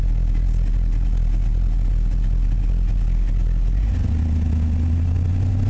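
Lifted Dodge pickup's big-cam engine running as the truck drives, heard from inside the cab: a steady low drone that steps up in pitch about four seconds in as the engine revs higher.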